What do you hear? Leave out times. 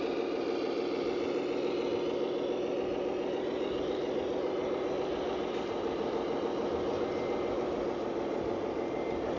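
Radio-controlled scale model trucks driving, giving a steady motor and engine hum whose pitch rises and falls slightly.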